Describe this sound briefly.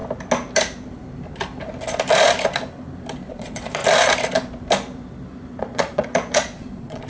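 Tiger hand-cranked pinwheel mechanical calculator doing a multiplication.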